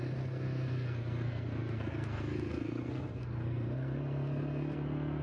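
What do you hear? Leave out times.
Quad bike engine running steadily as the bike rides along a sandy track.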